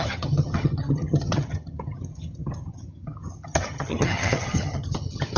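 A plastic football knocked about on stone paving by a Pomeranian puppy: repeated light taps and knocks, with a run of low thumps between about half a second and one and a half seconds in and a short scuff about four seconds in.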